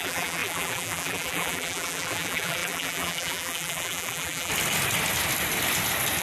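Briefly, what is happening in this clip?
Torrential wind-driven rain pouring steadily in a severe thunderstorm.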